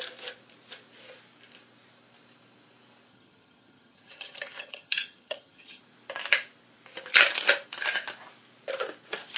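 Small hand tools and a plastic holder handled on a workbench: irregular metal and plastic clicks and clinks, quiet for a few seconds, then a busier run of clatter that is loudest about seven and a half seconds in.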